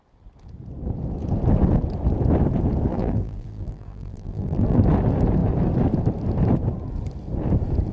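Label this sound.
wind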